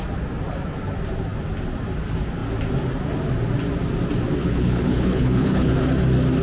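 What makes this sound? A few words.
road traffic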